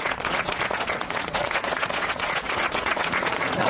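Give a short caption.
Audience applauding steadily.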